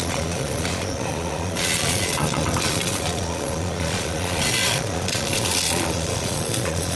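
Toasted bread sandwiches being handled and set down on a ceramic plate: scattered light clicks and short rustling scrapes, over a steady low hum.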